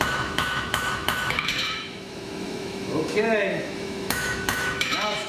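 Hand hammer striking hot metal on a steel anvil. There is a quick run of blows, a pause, then a few more, each blow ringing briefly.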